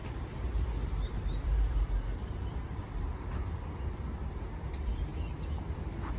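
Outdoor ambience: a steady low rumble with a few faint, short bird chirps about a second in.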